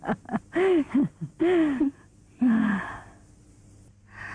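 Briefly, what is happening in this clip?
A woman laughing.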